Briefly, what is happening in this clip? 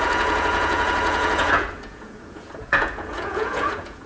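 Computerised sewing machine stitching a seam.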